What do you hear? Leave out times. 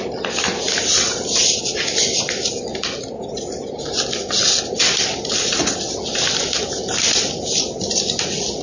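A sheet of paper being folded and creased by hand: irregular rustles and sharp crinkles as the folds are pressed down, over a steady low hum.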